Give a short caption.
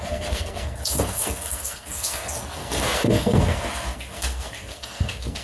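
Small dog being washed in a grooming tub: scattered splashes, drips and light knocks, with no steady running water.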